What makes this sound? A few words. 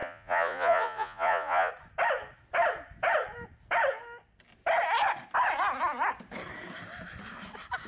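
dog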